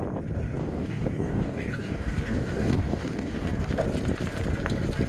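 Wind buffeting the microphone of a moving camera: a steady low rumble with irregular flutter.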